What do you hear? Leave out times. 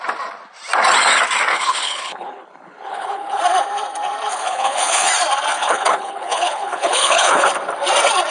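Redcat Gen8 1/10-scale RC rock crawler's electric motor and geared drivetrain whining in stop-start bursts, the pitch rising and falling with the throttle as it crawls over rock, with a few knocks in between.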